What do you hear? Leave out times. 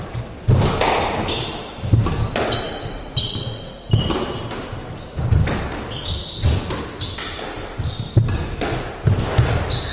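Squash rally.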